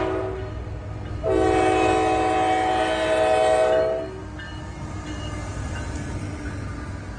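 Diesel freight locomotive's air horn sounding a short blast and then, about a second later, a long one of nearly three seconds: the closing short-long of the grade-crossing horn signal. The low rumble of the passing train runs underneath.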